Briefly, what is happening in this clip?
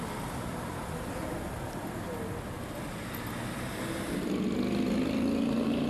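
City street traffic: a steady rumble of buses and cars.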